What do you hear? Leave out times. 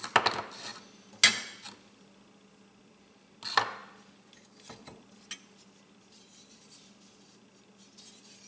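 Hammer tapping a steel pin punch to drive the old pins out of the corn knife's cracked wooden handle. The sharp metal-on-metal strikes come singly and in short clusters, with pauses between them.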